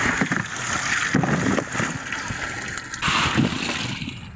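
Freshly caught tamban sardines and seawater pouring and splashing out of a mesh net into a styrofoam fish box. The wet rush stops shortly before the end, leaving a low steady hum.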